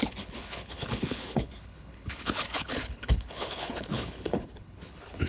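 Soundbar packaging being handled: a molded packing insert picked up and moved about on carpet, with light rustling and a few sharp knocks.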